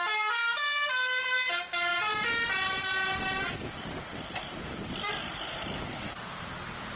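A tour bus's telolet horn playing a quick tune of changing notes, several horn tones sounding together, for about four seconds. It stops and gives way to the bus's engine and road noise.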